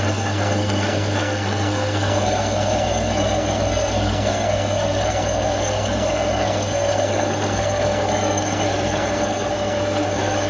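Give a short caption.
Milling machine running.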